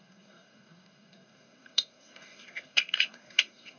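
Clicks of a folding knife against a Kydex sheath as the knife is handled: one sharp click about halfway through, then a quick run of small clicks near the end.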